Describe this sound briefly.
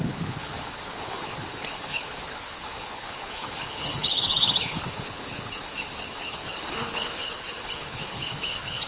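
Forest ambience of birds and insects.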